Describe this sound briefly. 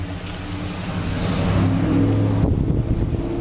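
A car approaching and passing close by.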